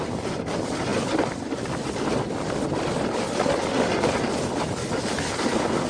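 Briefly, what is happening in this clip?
A toboggan sliding fast down a packed-snow run, its base scraping and rumbling steadily over the snow.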